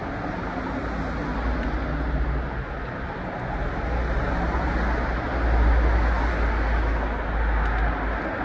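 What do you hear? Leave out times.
City street traffic.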